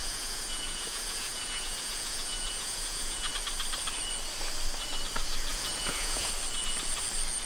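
Insects chirping in a steady, high, pulsing trill over rural ambience, with a low rumble and a few soft footsteps on a wet path.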